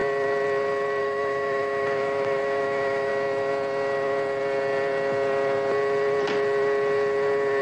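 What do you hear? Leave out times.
Car horn blaring without stopping, one steady, unchanging chord of several pitches.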